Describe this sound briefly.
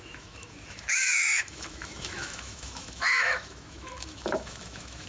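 House crows cawing.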